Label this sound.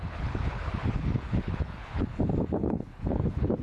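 wind noise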